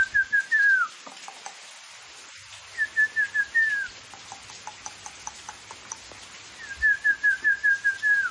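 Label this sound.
bird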